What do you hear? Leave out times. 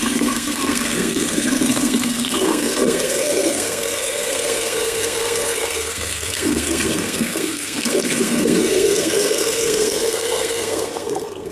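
Bathroom sink faucet running, the stream splashing over a wrist and smartwatch into the basin.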